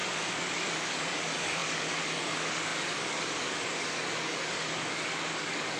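Paper slitting and rewinding machine running at speed, slitting a white paper web into narrow strips and winding them onto rolls: a steady rushing hiss with a faint low hum underneath.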